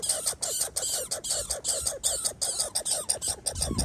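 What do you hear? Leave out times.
Two male red squirrels fighting, giving repeated harsh calls.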